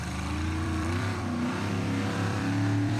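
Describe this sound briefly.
Formula Offroad hill-climb car's engine revving hard as it climbs a steep dirt slope on paddle tyres. The revs hold high.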